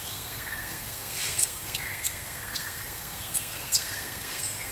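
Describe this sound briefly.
Forest ambience: short bird chirps and whistles come and go over a steady low hum.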